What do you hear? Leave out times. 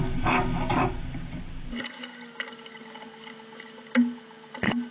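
Off-road vehicle crawling up a rocky trail, heard through a hood-mounted camera: a low engine-and-wind rumble with a few knocks from the rocks.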